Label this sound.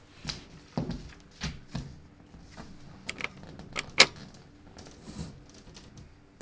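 handling noise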